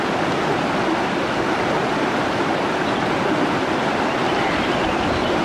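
Flowing river water: a steady, even rush.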